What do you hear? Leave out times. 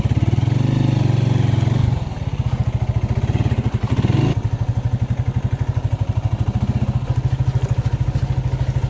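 AKT motorcycle engine running at low speed on a rocky dirt track, the revs rising and falling over and over with the throttle. A few short knocks and rattles come from the bike over the stones.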